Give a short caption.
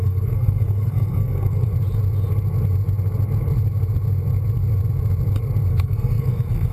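Steady wind rumble on the microphone of a handlebar-mounted camera, with road-bike tyre and road noise, as the bike rides along at speed.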